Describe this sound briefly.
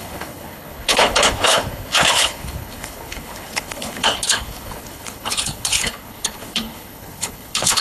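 Irregular metallic clicks and clanks of a wrench, bolts and a replacement alternator being fitted into a Chevrolet S-10 Blazer's engine bay.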